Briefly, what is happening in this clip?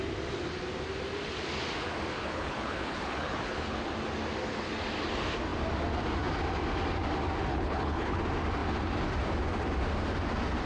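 Twin-engine Airbus widebody airliner's jet engines during takeoff.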